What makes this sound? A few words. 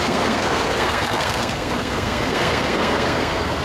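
ocean waves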